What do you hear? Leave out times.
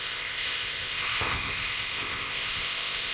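Denver & Rio Grande Western K-28 steam locomotive No. 478 hissing steam steadily, with scattered irregular knocks and a thin steady whine that comes and goes.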